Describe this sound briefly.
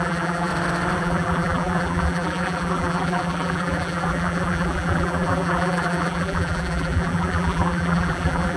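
Multirotor drone's motors and propellers running, a steady hum made of several pitches that waver slightly as the motor speeds adjust, over a constant rushing hiss.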